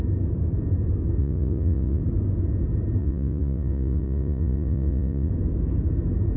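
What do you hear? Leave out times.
Steady jet engine and airflow noise heard inside an airliner cabin in flight: a deep, even rumble with faint steady tones above it.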